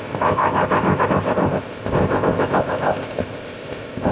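Black coloured pencil scratching on paper in quick, short back-and-forth strokes as it shades a drawing. The strokes stop for about a second near the end.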